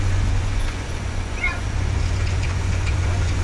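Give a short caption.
Rock-crawling pickup truck's engine running low and steady as the truck creeps over boulders, heard from a distance. A few faint, short high calls sound over it.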